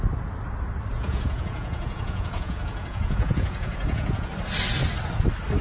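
Steady low rumble of wind on a phone microphone, with a few dull handling bumps and a short rustle of a cloth dust bag about four seconds in.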